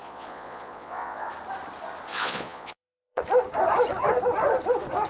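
Dog whining and yipping in rapid, short, high-pitched calls. The calls are softer in the first half, then louder and denser after a brief silence about halfway through.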